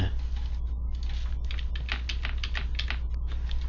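Computer keyboard keys, likely the arrow keys, tapped in a quick uneven run of about three or four presses a second, starting about a second in.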